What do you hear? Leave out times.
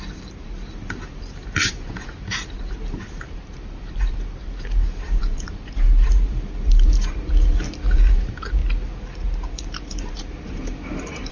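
Close-miked chewing of chickpea curry and rice: soft wet mouth sounds with many small clicks.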